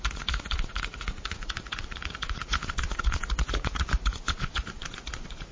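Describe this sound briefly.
Fingertips and nails tapping and scratching quickly on the bottoms of two small white planter pots, a dense run of light clicks.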